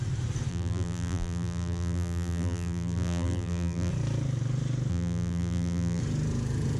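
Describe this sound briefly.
Motorcycle engine of a tricycle (motorcycle with passenger sidecar) running steadily while under way, heard from the sidecar, with road noise.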